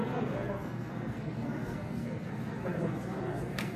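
Indistinct background voices of people talking in an indoor public space, with a single sharp click near the end.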